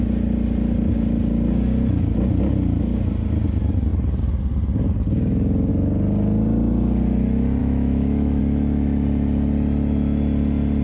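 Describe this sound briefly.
Kawasaki KFX 700 ATV's V-twin engine running under light throttle at parking-lot speed, heard from the rider's seat.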